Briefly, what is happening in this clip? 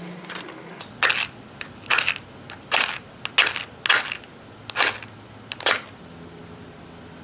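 Scissors snipping candle wicks a few times.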